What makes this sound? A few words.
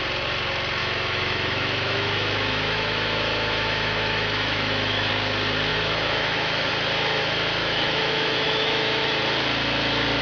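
generator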